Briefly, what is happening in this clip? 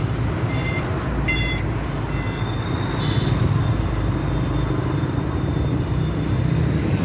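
Busy city road traffic, mostly motorbikes with some cars, passing close by in a steady, unbroken stream of engines and tyres.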